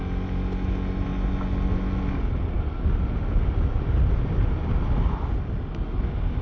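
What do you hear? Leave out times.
Yamaha maxi-scooter's engine pulling away.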